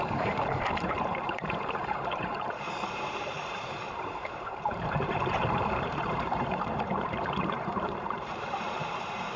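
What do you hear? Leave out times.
Scuba diver breathing through a regulator underwater, heard through a GoPro's waterproof housing.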